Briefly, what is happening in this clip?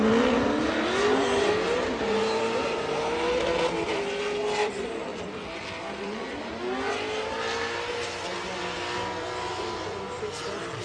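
Two drift cars sliding in tandem, their engines revving hard and the pitch rising and falling again and again through the run.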